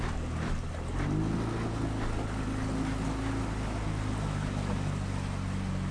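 Small boat's motor running under way, its pitch stepping up about a second in and then holding steady, over a hiss of wind and water.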